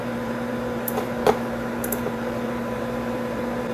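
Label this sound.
computer mouse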